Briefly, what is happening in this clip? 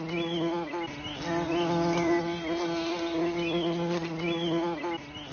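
Bumblebee buzzing in flight.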